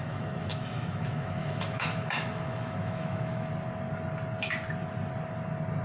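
An egg tapped sharply twice against the rim of a glazed clay dish to crack it, followed by fainter clicks of shell and hands at the dish. A steady low hum runs underneath.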